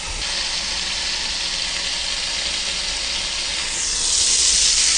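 Bacon-wrapped burger patty sizzling on the hot plates of a Cinder Grill contact grill set to sear. The sizzle is muffled under the closed lid, then grows louder and brighter about four seconds in as the lid is lifted.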